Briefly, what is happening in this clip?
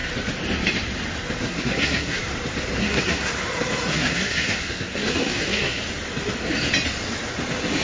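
Freight train cars rolling past close by: a steady heavy rumble with the regular clickety-clack of wheels over rail joints.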